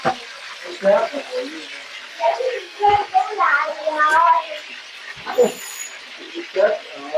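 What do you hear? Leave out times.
Chicken pieces frying in hot oil in a wok: a steady sizzle, with a few knocks against the pan.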